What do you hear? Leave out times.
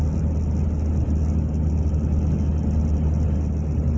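Steady low drone of a car driving at road speed, heard from inside the cabin: engine and tyre noise with no change in pace, and a few faint ticks.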